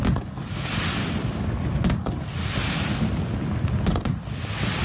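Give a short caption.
Aerial fireworks display.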